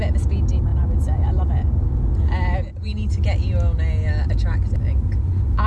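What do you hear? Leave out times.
Steady low road rumble inside the cabin of a moving BMW i8.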